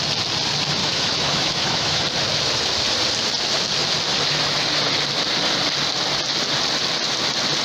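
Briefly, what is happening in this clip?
Heavy downpour mixed with hail: a dense, steady hiss of rain and hailstones pelting the ground and nearby surfaces.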